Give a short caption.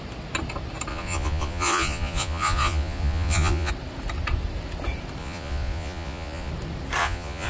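Scattered metallic clicks and clinks as an AddMotor Soletan M-66X e-bike's front wheel and axle are handled and fitted into the fork, over a steady low rumble.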